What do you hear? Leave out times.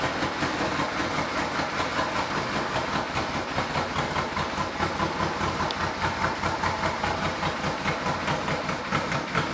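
Yamaha Royal Star Venture motorcycle's 1294 cc V4 engine idling steadily with an even, rapid pulse.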